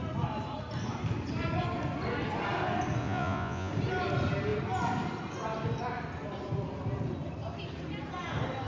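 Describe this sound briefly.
Basketballs bouncing on a hardwood gym floor during a children's game, with a steady din of kids' voices calling out and the hall's reverberation.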